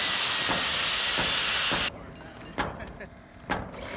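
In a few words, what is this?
hiss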